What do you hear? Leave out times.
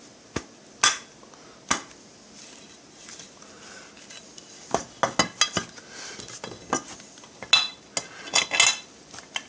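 Mallet blows on a heavy steel bearing driver, knocking a ball bearing into a chainsaw crankcase (Stihl MS660 clone). A few scattered taps come first.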